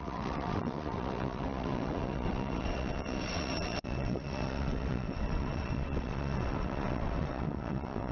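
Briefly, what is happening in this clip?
Coal train running on the rails: a steady, heavy rumble of cars and locomotives.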